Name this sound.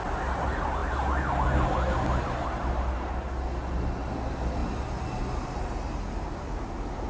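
fire engine siren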